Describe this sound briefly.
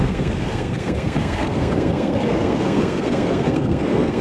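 Boeing 787-8 Dreamliner's twin turbofan engines running steadily at taxi power as the airliner turns onto the runway, with wind rumbling on the microphone.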